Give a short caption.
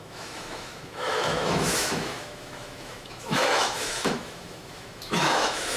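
A man breathing hard while doing pull-ups.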